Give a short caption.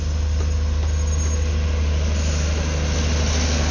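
Coaches of an Indian Railways express train rolling past close by: a loud, steady low rumble of wheels on rail.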